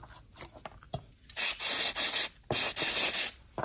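Aerosol cleaner can spraying onto the corroded brushes of a brushed electric motor's end cap: two hissing bursts of under a second each, about one and a half and two and a half seconds in. Before them there is soft rubbing, and a short click comes near the end.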